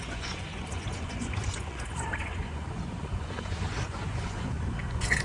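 River water flowing and trickling, over a steady low rumble, with a few faint scattered ticks.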